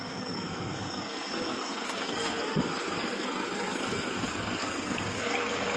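Toyota Hilux pickup engine idling steadily, with one sharp knock about two and a half seconds in.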